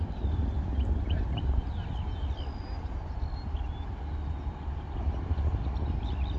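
Wind buffeting the microphone as a steady low rumble, with scattered short bird chirps above it.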